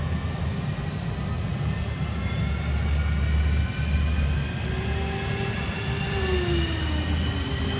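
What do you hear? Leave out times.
Parked F-15 fighters' Pratt & Whitney F100 turbofan engines starting up on the ramp: a steady turbine whine.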